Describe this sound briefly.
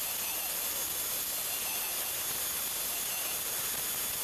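The high-speed motor of a rose engine lathe's cutting frame running steadily, a loud hiss with a high whine, as the machine makes a helical ornamental cut.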